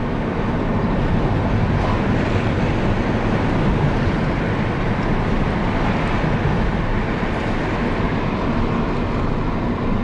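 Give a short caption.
A moving car's road noise: a steady rumble of tyres and engine, with a few faint brief knocks.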